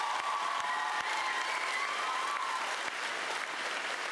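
Audience applauding steadily in a hall at the end of a stage performance, with a held pitched sound riding over the clapping for the first three seconds.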